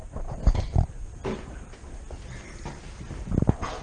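Footsteps thudding on old wooden floorboards strewn with plaster debris: a few heavy steps in the first second and two more near the end.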